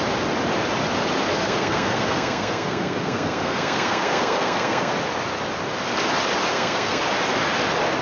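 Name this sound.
ocean waves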